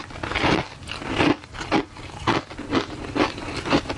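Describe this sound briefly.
Ice being bitten and chewed close to the microphone.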